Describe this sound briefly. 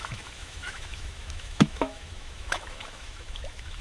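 Hands splashing and sloshing in shallow muddy water as small catfish are grabbed, with scattered small splashes and knocks.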